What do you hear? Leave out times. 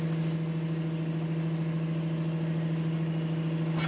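An engine running steadily, a low unchanging hum with a few overtones.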